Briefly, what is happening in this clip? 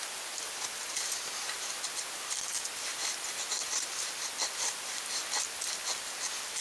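Knife carving a feather stick: a string of short, irregular scraping strokes as the blade shaves long curls off a stick of dry wood.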